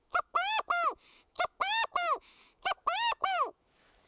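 Hand-held rubber-band-reed quail call blown through cupped hands, giving the California valley quail's three-note "chi-ca-go" call three times, each call a short note followed by two longer notes that rise and fall in pitch.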